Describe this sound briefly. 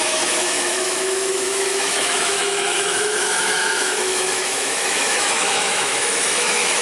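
JR Central 383 series electric train's Toshiba GTO-VVVF inverter and traction motors whining, heard on board over steady wheel-on-rail rolling noise.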